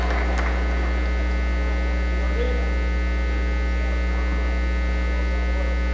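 Steady electrical mains hum: a low, even buzz with a ladder of overtones above it.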